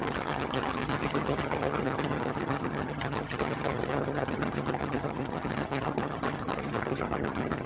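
A hand churning and sloshing soapy water in a plastic tub: continuous splashing, thick with small crackles from the foam.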